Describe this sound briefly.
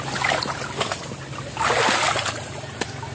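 Muddy water sloshing and splashing as a man wades and gropes by hand into a flooded ditch bank. Sharper splashes come now and then.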